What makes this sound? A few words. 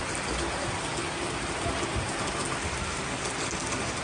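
rain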